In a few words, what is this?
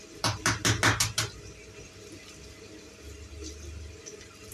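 knocks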